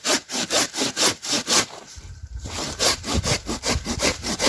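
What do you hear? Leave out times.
Curved pruning hand saw cutting through a young walnut branch.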